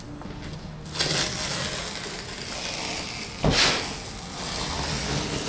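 Large cardboard box being handled and turned on a table: rough scraping and rustling of cardboard, with a sharp knock about three and a half seconds in and a lighter one near the end.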